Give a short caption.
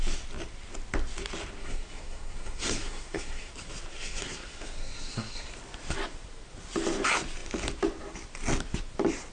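Fine metal pick scratching and clicking against leather as it digs old stitching thread and dirt out of the stitch holes along a leather wallet's edge.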